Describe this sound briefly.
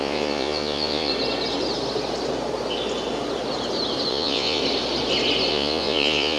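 Rural outdoor ambience: birds calling in short, repeated phrases over a steady background rush.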